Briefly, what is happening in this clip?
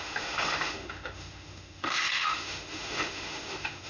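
Thin black plastic bag rustling and crinkling as it is handled and folded.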